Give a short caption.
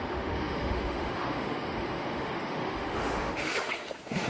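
Splashing in a shallow river as a person wades in, over the steady rush of the flowing water.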